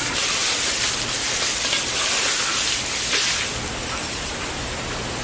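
Clear plastic wrapping crinkling and rustling as a camera lens hood is pulled out of its bag, loudest for about the first three seconds, then softer.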